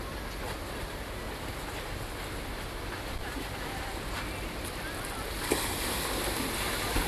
Jinshan, New Taipei City - Waves
11 July 2012, 08:12